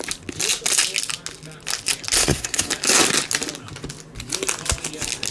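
Foil wrappers of DC Bombshells trading-card packs crinkling and tearing as they are ripped open by hand, in irregular bursts, loudest about halfway through.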